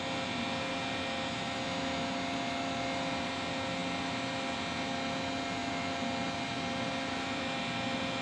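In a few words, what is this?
CNC lathe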